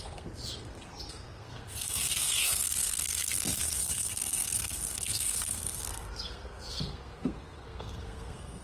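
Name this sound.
water splashing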